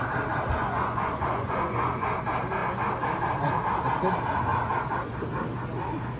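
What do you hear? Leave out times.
LEGO model train running past on LEGO track.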